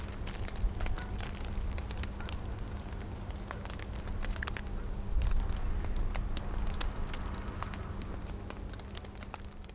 Lithuania, Sirutenai, melting white frost
white frost melts and drips down from the bushes
16 December, 12:45